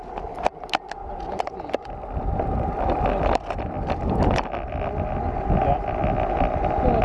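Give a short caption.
Riding noise from road bicycles picked up by a bike-mounted camera: a steady rush of wind on the microphone and tyres on tarmac, with scattered sharp clicks and knocks from bumps in the road.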